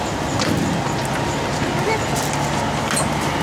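Two sharp knocks, one about half a second in and one near the end, over a steady low outdoor rumble.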